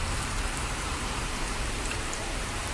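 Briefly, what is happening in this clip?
Diesel dripping and trickling off a used fuel filter element back into its housing as the element is lifted out, over a steady low rumble.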